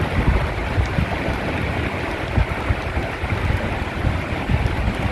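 Steady rain falling on a street and lawn, a continuous even hiss, with wind rumbling irregularly on the microphone.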